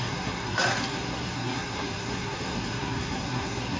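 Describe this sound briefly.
Dark bistek sauce with chopped onions sizzling in a hot nonstick frying pan.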